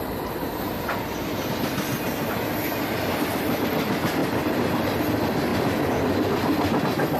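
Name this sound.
freight train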